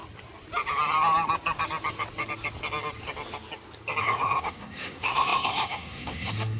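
White domestic geese honking in several bouts of loud, rapid calls, starting about half a second in.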